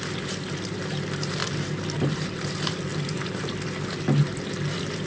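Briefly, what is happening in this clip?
Würth Biomatic bio parts washer running: cleaning fluid pours and trickles from the flow-through brush and flexible nozzle onto an aluminium intake manifold over the steady hum of the washer's pump. A few light knocks of the brush against the metal.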